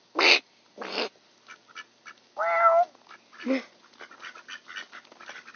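Mallard ducks quacking, several loud separate calls in the first half, while footsteps crunch on gravel.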